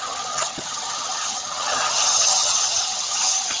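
A person blowing a long breath into the mouthpiece of an evidential breath-testing machine: a steady hiss of air that swells about one and a half seconds in and eases near the end.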